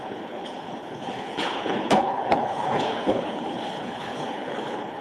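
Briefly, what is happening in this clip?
Ice hockey play in a rink: a steady scraping noise of skates on ice.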